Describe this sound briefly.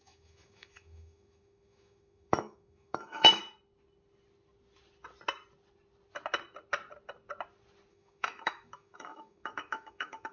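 Scattered light clinks of metal engine parts being handled.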